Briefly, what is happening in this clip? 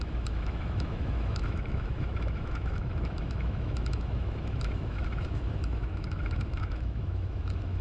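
Wind rushing over the microphone on a moving bicycle, a steady low rumble.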